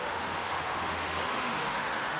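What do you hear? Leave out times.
Steady road traffic noise from passing cars and trucks, an even rush of tyres and engines.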